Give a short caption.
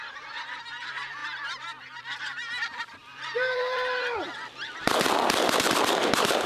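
A huge flock of pink-footed geese calling overhead, a continuous din of overlapping high honks.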